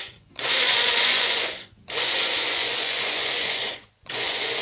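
Personal bullet blender's motor whirring in four pulses, stopping briefly three times, as it blends ripe bananas, yogurt and olive oil into a smooth cream.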